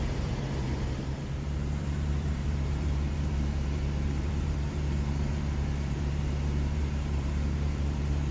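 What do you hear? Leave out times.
Cessna 152's four-cylinder Lycoming O-235 engine and propeller running steadily in cruise, heard from inside the cabin.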